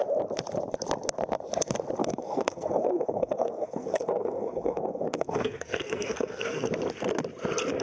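Choppy water splashing and sloshing around a kayak, with frequent sharp knocks and splashes and wind buffeting the microphone.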